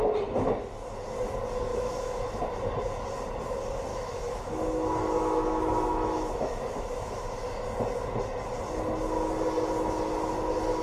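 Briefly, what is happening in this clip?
Amtrak train's locomotive horn, heard from the rear car, sounding the grade-crossing pattern.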